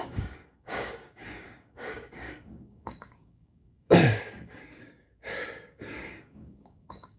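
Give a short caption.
A man breathing hard through a long set of push-ups.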